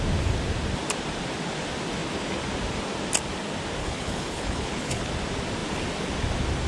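Steady rush of a shallow mountain stream running over rocks, with four short, sharp clicks about two seconds apart.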